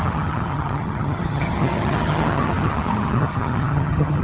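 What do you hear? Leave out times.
Wind buffeting the microphone.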